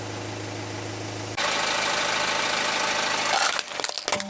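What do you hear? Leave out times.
A car creeping forward with its engine running at low speed while its tyre rolls over small plastic toys, with a cluster of cracks and crunches as each toy is crushed. The sequence repeats several times, with a different toy each time.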